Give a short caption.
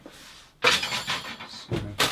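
Knocks and clatter of parts and tools being handled on a workbench.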